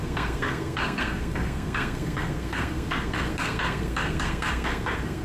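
Chalk writing on a blackboard: a quick, irregular run of short taps and scrapes, about three or four strokes a second, over a steady low room hum.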